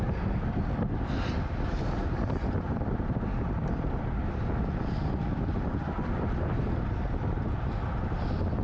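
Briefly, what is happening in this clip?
Wind buffeting a GoPro's microphone on a bicycle racing at speed: a steady, loud rumble.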